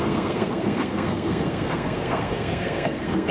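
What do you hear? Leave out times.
Hankyu 7000-series electric train running slowly over the points and along the platform.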